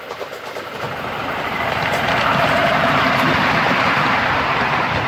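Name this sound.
train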